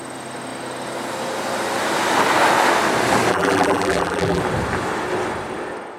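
2007 Mercedes-Benz GL450 SUV driving past, its 4.7-litre V8 and tyre noise building to a peak about halfway and then fading away.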